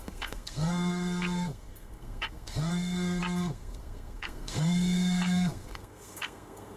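Mobile phone vibrating with an incoming call: three buzzes of about a second each, roughly a second apart, the motor's hum rising as it spins up and dropping as it stops.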